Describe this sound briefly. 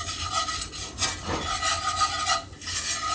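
Wire whisk scraping and clicking rapidly against a cast iron skillet as flour is whisked into sizzling melted butter for a roux.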